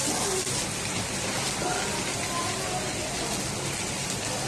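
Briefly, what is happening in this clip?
Chopped green chillies sizzling in oil in a kadhai, a steady frying hiss.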